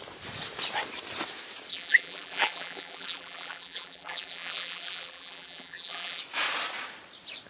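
Hound puppies tugging and chewing at a dead hare on grass: irregular rustling and scuffling, with small puppy noises.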